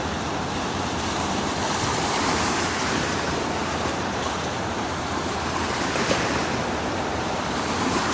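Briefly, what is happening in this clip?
Ocean surf: small waves breaking offshore and washing in, a steady rushing hiss that swells louder several times as sets break.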